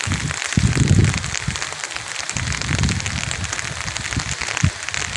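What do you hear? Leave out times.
Light rain pattering steadily, with irregular low rumbles underneath.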